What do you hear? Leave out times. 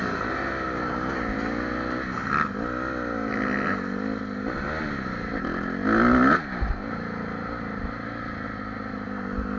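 Honda CRF150R dirt bike's single-cylinder four-stroke engine under way, its pitch rising and falling as the rider opens and closes the throttle and shifts.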